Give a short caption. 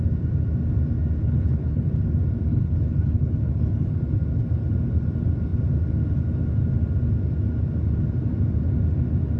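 Jet airliner's engines heard from inside the cabin, in a seat over the wing, at climb power shortly after takeoff: a steady, loud low rumble with faint steady whining tones above it.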